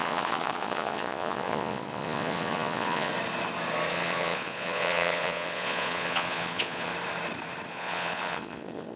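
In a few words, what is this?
tractor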